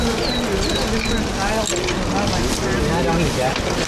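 A bird's short, falling chirps, about four in the first second and a half, then people's voices talking, over a steady low rumble of wind on the microphone.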